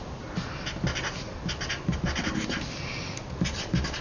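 Felt-tip marker writing capital letters on paper: a faint run of short scratchy strokes, a few each second.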